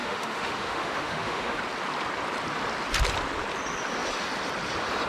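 River water rushing steadily over a shallow riffle. A single knock sounds about three seconds in, and a faint high whine is heard shortly after.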